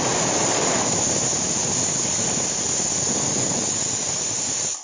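Stovetop pressure cooker whistling: steam hisses loudly out of the weight valve, a sign that the cooker has come up to pressure, and it stops abruptly about five seconds in.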